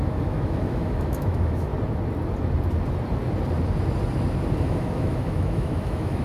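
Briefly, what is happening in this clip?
Steady road and engine noise of a car driving at highway speed, heard inside the cabin, with a deep, even rumble.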